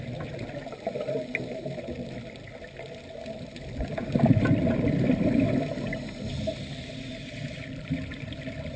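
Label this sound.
scuba bubbles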